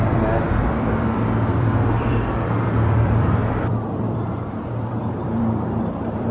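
A steady low rumble under a hiss, like traffic or machinery noise; the upper hiss cuts off suddenly about halfway through.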